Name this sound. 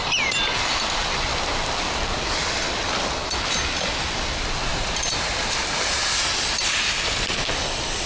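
knife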